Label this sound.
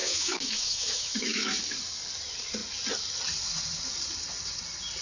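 sizzling pot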